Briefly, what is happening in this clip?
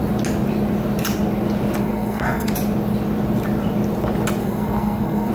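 A metal fork clicking and scraping against a bowl of drained canned tuna, with scattered small clicks and squishy mouth sounds of eating.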